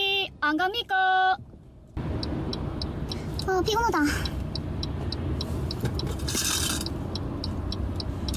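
Car cabin noise: a low, steady road rumble with a turn-signal indicator ticking about three times a second. The rumble comes in about two seconds in, after a short high-pitched voice with held notes. A brief weary voiced sound follows about four seconds in.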